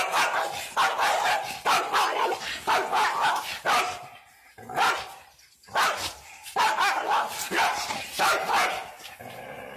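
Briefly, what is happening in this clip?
A dog barking loudly over and over, in quick runs of barks.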